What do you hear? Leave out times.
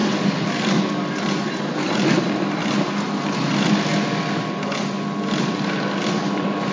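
Industrial sewing machine stitching through plush fabric in short runs over a steady motor hum, with the clicking of the needle strokes.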